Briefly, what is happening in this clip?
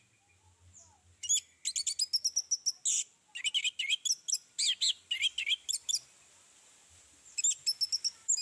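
Orange-headed thrush singing.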